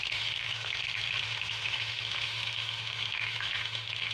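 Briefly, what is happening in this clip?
Masala-marinated chicken pieces and curry leaves frying in hot oil in a pan: a steady sizzle full of small crackling pops as more pieces go into the oil.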